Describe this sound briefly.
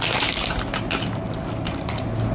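Plastic wrappers of ice cream bars crinkling and rustling in irregular crackles as the wrapped bars are handled and rummaged out of a box.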